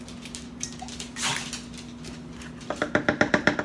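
A kitchen utensil clinking quickly against a dish, about ten light, ringing clicks in under a second near the end. There is a short scrape about one and a half seconds in, over a steady low hum.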